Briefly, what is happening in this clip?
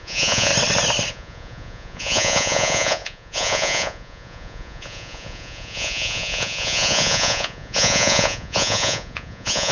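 Drive motors of a small 3D-printed tracked robot whirring in short stop-start bursts, about ten in all, as it is driven back and forth with a gamepad.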